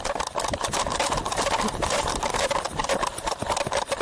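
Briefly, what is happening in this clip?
Body-worn camera jostled hard against clothing while its wearer moves fast: a loud, dense crackle of rubbing and knocks on the microphone.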